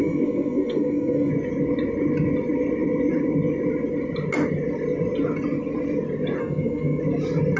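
Candy front-loading washing machine tumbling a big load in sudsy water: steady motor hum with water sloshing in the drum. A single sharp clink about four and a half seconds in, like something in the load knocking the drum or door glass.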